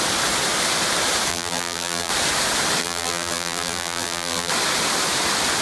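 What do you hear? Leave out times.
A small creek waterfall, about 16 ft in two tiers, rushing steadily into its plunge pool.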